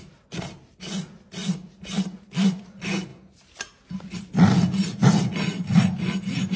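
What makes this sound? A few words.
hoof trimming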